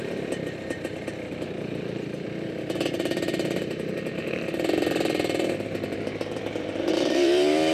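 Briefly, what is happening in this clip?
Quad (ATV) engine driving over sand dunes.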